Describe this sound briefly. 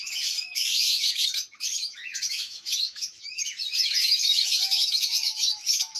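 Peach-faced lovebirds chattering: a dense, continuous stream of high, shrill chirps, with a few lower whistled notes now and then.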